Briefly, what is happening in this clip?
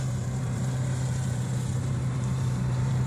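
A tractor and the PTO-driven OMARV TER 190 Extra mower-collector it tows, running steadily while cutting and collecting rough grass: a strong, even low hum over a broad rushing noise.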